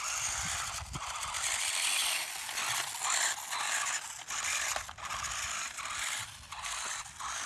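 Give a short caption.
Brushless-motor RC snowmobile converted to wheels, driving on concrete: its drivetrain and running gear make a rattling, gritty rush in bursts that start and stop with the throttle.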